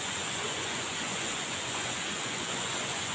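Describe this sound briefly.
Waterfall pouring steadily into a shallow pool, a constant rush of falling water.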